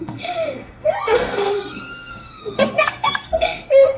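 Children laughing: giggles and a burst of laughter about a second in, rising to a loud, high-pitched laugh near the end.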